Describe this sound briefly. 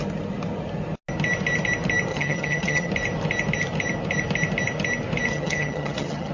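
Microwave oven keypad beeping as its buttons are pressed.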